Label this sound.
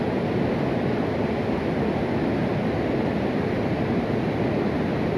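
river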